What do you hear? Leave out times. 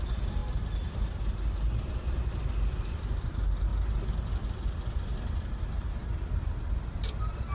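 Low steady rumble of a car's idling engine and the traffic around it, heard from inside the car cabin.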